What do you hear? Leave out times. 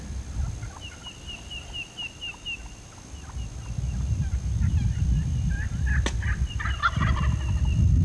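Wild turkey gobblers gobbling.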